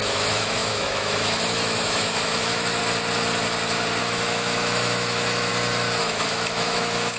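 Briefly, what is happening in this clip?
Electric winch on the front bumper of an off-road 4x4 whining steadily as it reels in its cable and drags the vehicle through mud, over the vehicle's engine running.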